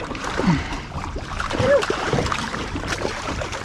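Water splashing as a hooked pink snapper thrashes at the surface and is scooped into a landing net beside the boat.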